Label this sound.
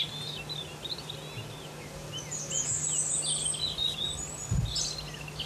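songbird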